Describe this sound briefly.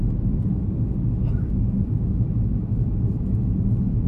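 Steady low rumble of a Boeing 737-300 cabin in flight, heard from a window seat over the wing: the CFM56-3 turbofan engines and the rush of airflow over the fuselage during descent.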